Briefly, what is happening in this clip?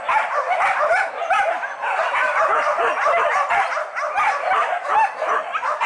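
A pack of hunting dogs on a wild boar hunt yelping and barking together, many overlapping voices in a dense, continuous chorus.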